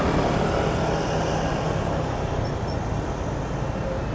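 Steady city street traffic noise: an even low rumble of motor traffic with no single vehicle standing out.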